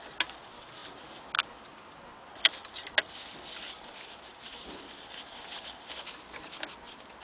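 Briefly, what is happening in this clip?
A cloth rubbing and wiping on the brass lens barrel of a magic lantern projector.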